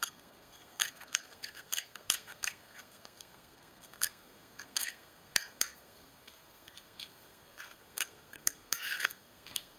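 A thin wooden stick scraping and tapping against the inside of a small glued wooden carcass in short, irregular scratches, clearing out excess glue.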